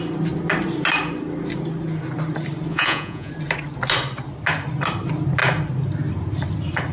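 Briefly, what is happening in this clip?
Metal spoon against an oval glass bowl.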